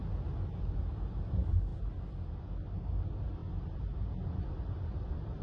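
Steady low rumble of a car driving on the road, heard from inside the cabin.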